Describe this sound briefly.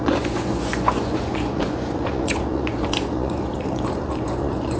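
A person chewing a mouthful of rice and fried food close to a clip-on microphone, with wet mouth clicks and a few crunches scattered through, over a steady low hum.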